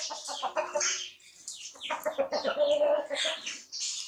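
Chickens clucking faintly in two runs of quick, repeated calls.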